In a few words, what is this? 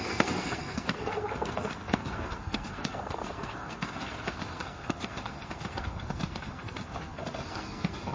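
horse hooves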